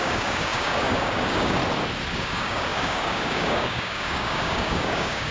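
Rushing whitewater of a river rapid churning around an inflatable raft, with wind buffeting the action camera's microphone; a steady, loud rushing noise.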